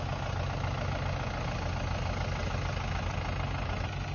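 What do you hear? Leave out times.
Mahindra 575 DI tractor's four-cylinder diesel engine running steadily at low speed.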